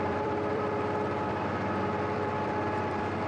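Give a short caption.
UTB 1010 DT 4x4 tractor's diesel engine running steadily while pulling logs on a cable.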